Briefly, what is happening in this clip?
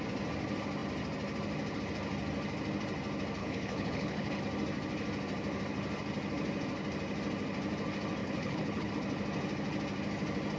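Heavy-equipment engine running steadily at idle.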